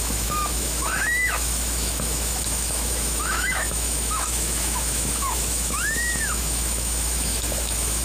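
Newborn kitten mewing: short, thin, high-pitched cries, three louder ones a couple of seconds apart with weaker squeaks between, faint overall.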